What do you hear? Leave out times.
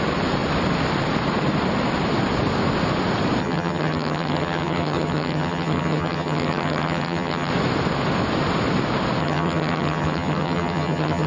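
Steady, loud rush of wind buffeting the microphone of a wing-mounted GoPro as a tandem hang glider flies through the air.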